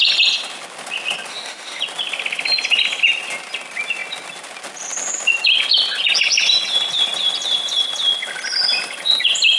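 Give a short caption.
Common nightingale singing a run of varied phrases: rapid trills and clicks, and long held whistles. Under it is the steady hiss of rain falling on foliage.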